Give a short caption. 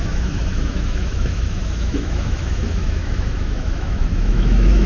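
Cars in slow traffic passing close on a rain-soaked road.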